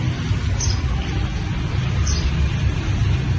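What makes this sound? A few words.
ambience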